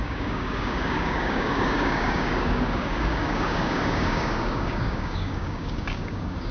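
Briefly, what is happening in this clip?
A road vehicle passing by.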